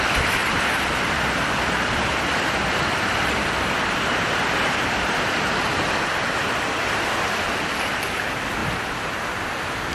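Steady hiss of moving water, with no distinct splashes.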